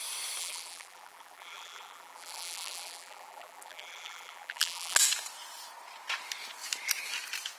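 Silicone sealant being squeezed from a sealant gun's nozzle around a door lock's fixings: a few hissing, sputtering spurts, then a run of sharp clicks and ticks from about five seconds in.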